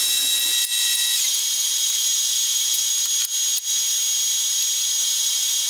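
Grizzly combination jointer-planer running without cutting: a steady high hiss with a faint high-pitched whine that changes about one and a half seconds in, broken by a few brief dropouts.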